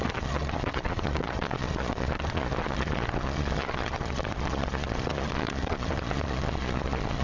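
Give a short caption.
Victory Vision motorcycle cruising at a steady road speed: its V-twin engine runs evenly beneath loud wind rushing over the microphone behind the windshield.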